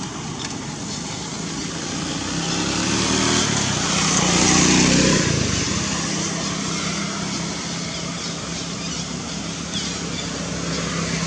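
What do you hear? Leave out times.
Motor vehicle passing on a road.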